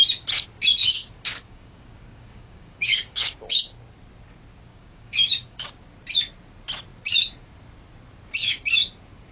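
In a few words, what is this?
lovebird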